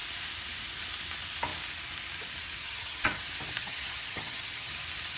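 Sliced onions, green peppers and sausage sizzling steadily in a hot stainless steel skillet while being stirred with a wooden spatula, which knocks against the pan a few times. The strong sizzle is the sign of a well-preheated pan.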